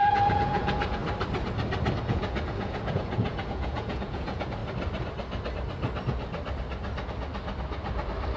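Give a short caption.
A 2 ft narrow-gauge Ffestiniog Railway train's carriages clatter over the rail joints as they pass and run off into the distance, the noise fading away.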